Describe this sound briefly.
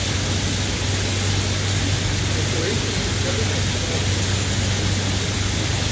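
A steady low hum.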